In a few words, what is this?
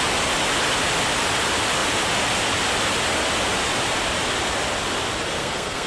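RC jet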